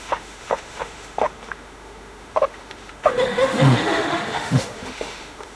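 A few short separate sounds, then, about three seconds in, a swell of studio-audience laughter lasting about two seconds.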